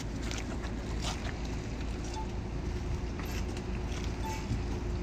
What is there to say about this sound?
Soundscapes > Urban
Bus door opening 1 8
Where: Tampere Keskusta What: Sound of a bus door opening Where: At a bus stop in the morning in a mildly windy weather Method: Iphone 15 pro max voice recorder Purpose: Binary classification of sounds in an audio clip